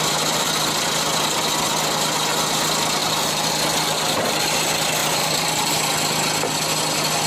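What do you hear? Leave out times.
The engine driving an old circular sawmill, sounding like a truck engine, runs steadily at idle.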